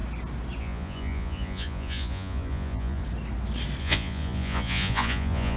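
Felt-tip marker squeaking on construction paper in short strokes, with a sharp tap about four seconds in and paper rustling as the sheet is shifted near the end, over a low steady hum.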